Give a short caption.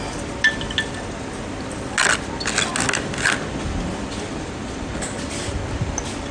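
A metal open-end wrench clicking and clinking on the crankcase drain bolt of an air compressor pump as the bolt is worked loose: a few scattered sharp metallic clicks.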